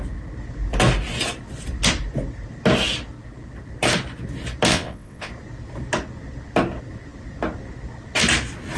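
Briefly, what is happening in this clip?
A kitten's paws and claws batting and scratching at the side of a cardboard box: irregular taps and scrapes in clusters, with short pauses between bouts.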